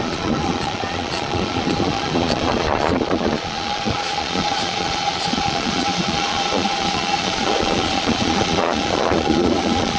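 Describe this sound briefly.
Free-fall drop tower's ride car being hauled up the tower.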